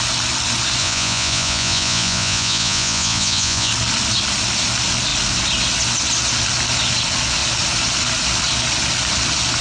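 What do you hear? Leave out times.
Outdoor ambience: many short, high-pitched bird chirps or peeps scattered over a steady low rumble.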